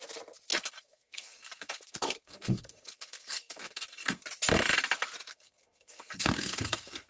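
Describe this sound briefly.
Broken concrete rubble being cleared by hand: chunks and grit scraping on the concrete slab, knocking together and being dropped, in irregular bursts of scraping with sharp clicks.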